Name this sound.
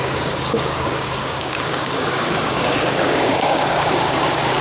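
stream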